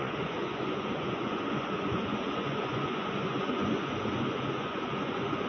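Steady hiss of background noise with a faint high hum, and no distinct events.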